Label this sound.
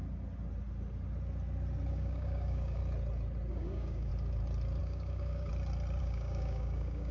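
car engine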